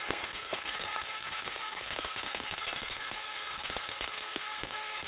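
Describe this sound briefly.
Scattered metal clinks and knocks as an electric motor is handled and fitted onto a welded steel frame.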